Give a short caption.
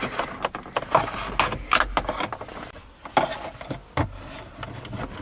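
Plastic dash trim bezel on a 2012 Ford Explorer's centre stack being worked loose with a plastic pry tool: irregular clicks and snaps of the tight retaining clips, with scraping and rubbing of plastic between them.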